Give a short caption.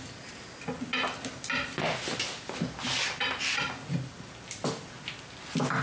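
Irregular metal clanks and scrapes of a steel tire bar levering the stiff bead of a low-profile run-flat tire over the wheel rim on a tire changer, a dozen or so knocks spread unevenly through the stretch.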